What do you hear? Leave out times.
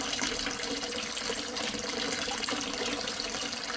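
Water pouring steadily into a sink that already holds standing water, with a continuous splashing rush that gradually gets quieter.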